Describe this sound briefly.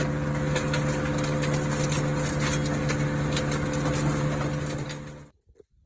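Wood chipper's small gasoline engine running steadily while branches are chipped.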